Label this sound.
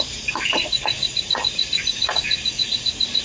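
night animal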